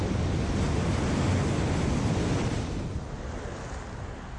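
Ocean surf rushing and breaking against a jetty, with wind buffeting the microphone. The surge is loudest for the first three seconds, then eases off.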